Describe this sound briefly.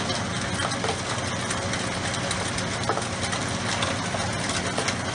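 A 24 by 16 hammer mill, driven by a 30 horsepower three-phase electric motor, running steadily while it grinds hard rock ore into a wet slurry: a dense, even crackle of small impacts over a steady low hum.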